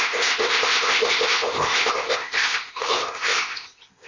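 Numbered drawing chips shaken hard in a container: a loud, fast rattle that breaks into a few separate shakes near the end and then stops.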